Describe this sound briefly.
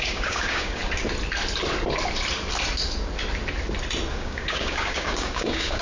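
Close-up rubbing and handling sounds on skin or hair.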